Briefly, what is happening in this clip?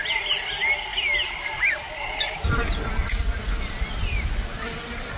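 Many wild birds calling at once, starlings among them: a busy tangle of short, high chirps and whistles.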